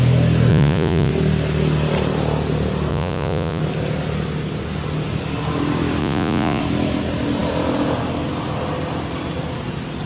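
A motor vehicle engine running steadily, with people's voices in the background.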